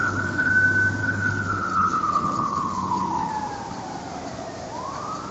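A siren sounding a slow wail: the pitch rises over about a second, holds, slides slowly down for about four seconds, then rises again near the end. It grows fainter through the second half.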